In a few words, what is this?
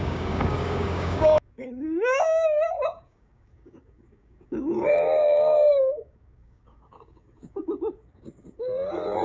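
dog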